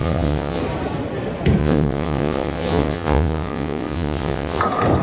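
Bowling alley noise: a steady low rumble of balls rolling down the lanes, with two sharp crashes about two and three seconds in, typical of balls striking pins.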